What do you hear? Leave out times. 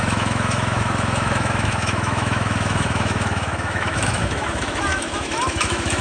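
Small motorcycle engine of a sidecar tricycle running steadily under way on a dirt track.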